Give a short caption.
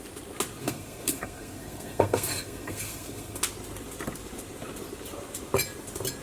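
Cleaver chopping leafy green vegetables on a thick wooden chopping block.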